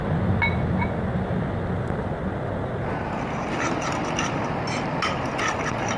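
Metal spoon stirring a sauce in a small ceramic bowl, from about two and a half seconds in clinking and scraping quickly against the bowl's sides. Two light clinks come about half a second in.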